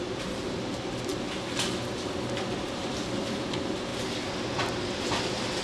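Steady hum of shop machinery with a low drone, overlaid by small clicks and sticky handling noises from rubber-gloved hands working rice-cake dough, the sharpest click about two seconds in.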